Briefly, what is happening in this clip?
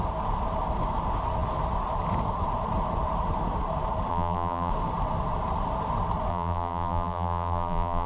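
Steady wind rush on the microphone with road and tyre noise from a road bike riding at about 25 mph, unchanging throughout.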